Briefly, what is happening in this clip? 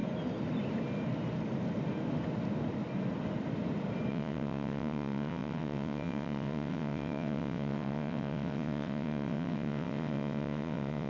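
Steady low rumble of the cruise ship Celebrity Apex's machinery as she sails slowly past.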